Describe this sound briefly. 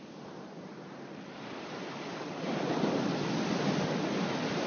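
Pacific surf.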